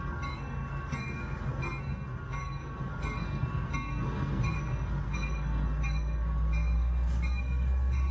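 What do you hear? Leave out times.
Train horn sounding the grade-crossing signal, long, long, short, long.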